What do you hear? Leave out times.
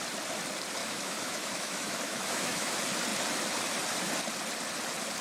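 Small forest brook rushing and splashing down a series of little rocky steps.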